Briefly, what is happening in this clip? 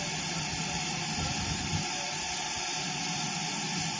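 Carriages of a steam-hauled train rolling past, wheels knocking and clattering over the rail joints with a low rumble.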